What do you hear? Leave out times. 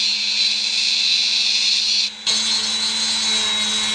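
Handheld high-speed rotary tool running with a steady high whine while its abrasive wheel grinds a steel screw and threaded rod.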